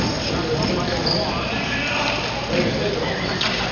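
Hockey play at the far end of an indoor rink, echoing in the hall: players' voices calling, with scattered clacks of sticks and puck.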